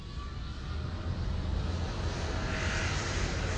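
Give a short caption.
Airplane engine drone swelling steadily louder, as of a plane approaching, with a deep rumble underneath.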